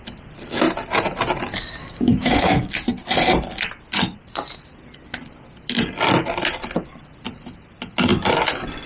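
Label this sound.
carving tool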